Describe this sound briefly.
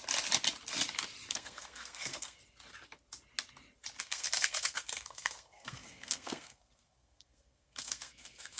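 Crinkling and crackling of a Panini Mosaic cello pack's plastic wrapper being cut open with scissors and pulled apart by gloved hands, in bursts of fast crisp crackles with short pauses between.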